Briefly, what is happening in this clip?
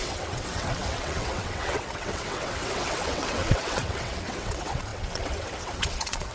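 Wind on the phone's microphone over small waves washing against the breakwater rocks, with a few short clicks and knocks.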